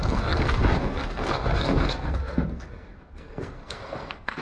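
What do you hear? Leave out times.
Footsteps scuffing and crunching on gritty concrete and rubble, with gear and clothing rustling against the camera as the player moves. Later come a few separate sharp knocks or clicks.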